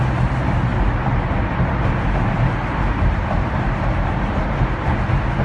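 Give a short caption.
Steady road and engine noise of a car driving through a tunnel, heard from inside the cabin, with a low hum underneath.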